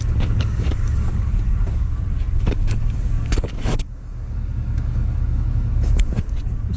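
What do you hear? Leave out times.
A Toyota pickup's engine idling, heard from inside the cab as a steady low rumble.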